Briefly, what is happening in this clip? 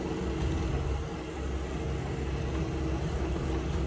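Skid-steer loader's engine running under throttle as the machine drives, heard from inside the cab.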